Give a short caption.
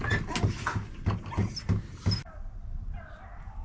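Beagles whining and yelping in short rising-and-falling calls while they are handled and loaded into a plastic dog crate, with knocks and rattles from the crate and truck bed.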